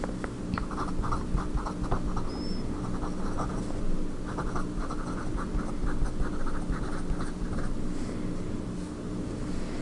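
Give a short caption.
Sailor 1911S fountain pen's zoom nib scratching across thin Tomoe River paper in many short strokes as words are handwritten, over a faint steady hum.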